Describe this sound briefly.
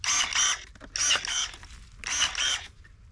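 Cordless electric pruning shears cutting grapevine canes.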